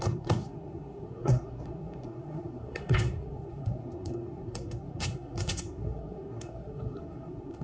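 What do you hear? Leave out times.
Irregular small clicks and taps of tools and small metal parts being handled while a cassette deck's tape transport is taken apart, over a steady faint hum.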